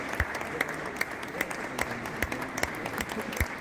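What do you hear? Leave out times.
Small audience applauding in an ice rink, single claps standing out from the rest; the applause slowly dies down.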